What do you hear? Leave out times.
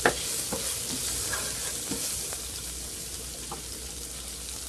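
Sliced onions frying in hot oil in a nonstick skillet, stirred with a wooden spatula that knocks and scrapes against the pan.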